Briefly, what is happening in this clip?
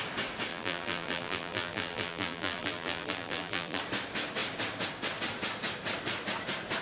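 Narrow-gauge steam locomotive working.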